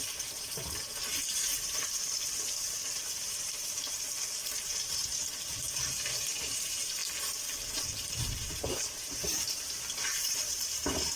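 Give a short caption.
Ground pork sisig sizzling in a frying pan as it is stirred and turned with wooden spatulas, with a steady hiss and scattered knocks and scrapes of wood against the pan.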